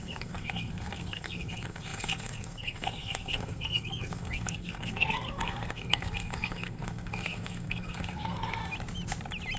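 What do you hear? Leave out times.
A crowd of young chicks peeping constantly as they feed: many short, high chirps overlapping.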